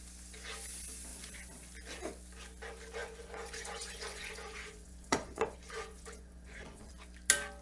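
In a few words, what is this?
sizzling pan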